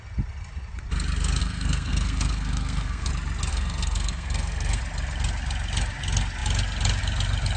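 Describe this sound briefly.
Vehicle engine running steadily.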